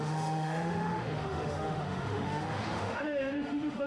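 Several small hatchback race cars' engines revving hard on a dirt track, their pitches rising and falling over one another as the drivers accelerate and lift through the corners.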